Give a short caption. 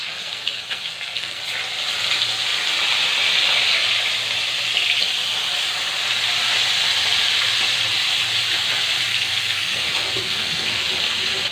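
Koi fish (climbing perch) sizzling steadily as they fry in hot oil in a pan.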